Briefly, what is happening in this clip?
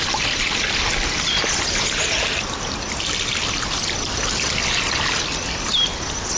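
Liquid pouring and trickling, with scattered sharp clicks and knocks and a few short high chirps.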